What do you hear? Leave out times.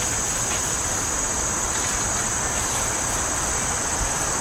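Steady, high-pitched insect chorus, like crickets trilling in grass.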